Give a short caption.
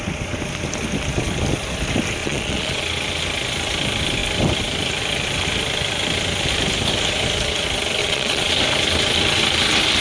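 Off-road 4x4's engine running as it drives a rough track, with a few sharp knocks.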